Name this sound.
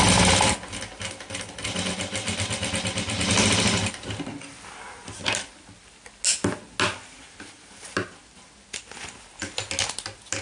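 sewing machine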